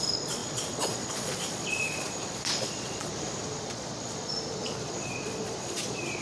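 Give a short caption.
Tropical forest ambience: a steady high-pitched insect drone, with several short high chirps and a few sharp snaps or clicks.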